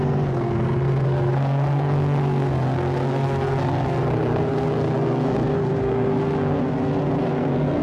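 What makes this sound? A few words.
speedboat engine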